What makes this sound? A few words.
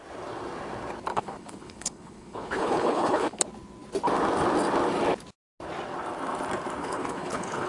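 milling machine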